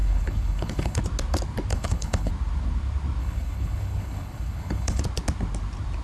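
Keystrokes on a computer keyboard: a quick run of taps about half a second in, then a few more near the end, over a low steady hum.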